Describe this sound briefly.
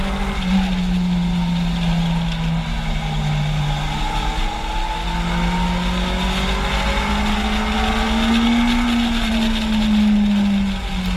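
Kawasaki Z750's inline-four engine under way, heard from on board.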